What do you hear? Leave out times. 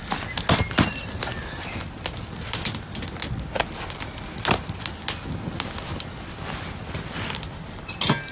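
Wood fire crackling in a metal fire-pit bowl, with scattered sharp pops and cracks.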